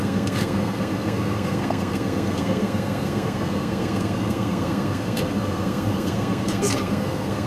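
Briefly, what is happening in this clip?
Steady hum of a parked vehicle's running engine and air-conditioning fan inside the cab, with a person eating a burrito over it. Brief crinkling rustles come a few times.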